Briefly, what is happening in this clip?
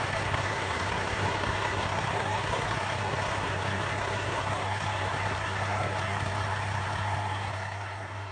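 Caterpillar 3406C inline-six diesel in a 1987 Freightliner FLC idling steadily, with a steady high whine over the low idle.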